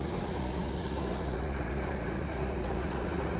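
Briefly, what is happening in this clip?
Boat engine running steadily: a constant low drone that holds the same pitch and level throughout.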